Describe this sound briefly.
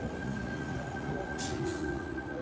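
Sydney Trains Waratah double-deck electric train moving past the platform: a steady low motor hum, a thin high squeal held through most of it, and a few sharp clacks as the carriages roll by.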